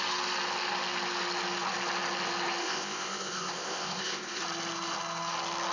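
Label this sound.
immersion blender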